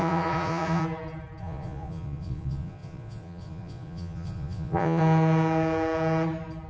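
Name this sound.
train horn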